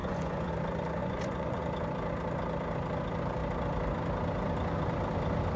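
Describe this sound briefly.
Volvo FH500's 13-litre straight-six Euro 6 diesel idling steadily.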